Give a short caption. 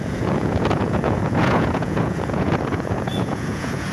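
Wind buffeting the microphone on a moving motorbike, over a steady rumble of the bike and the traffic around it.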